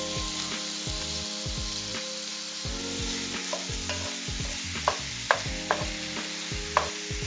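Chopped shrimp sizzling in hot olive oil with onions, garlic and jalapeños in a frying pan, a steady hiss. From about halfway through, a utensil knocks and scrapes against the pan as the shrimp is stirred, in a run of sharp clicks.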